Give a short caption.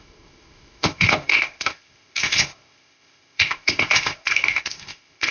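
Typing on a Knewkey (Rymek) typewriter-style mechanical keyboard.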